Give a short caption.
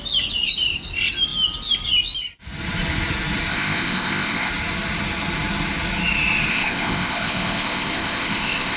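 Many small birds chirping and twittering in quick, overlapping calls, cut off abruptly in a few places.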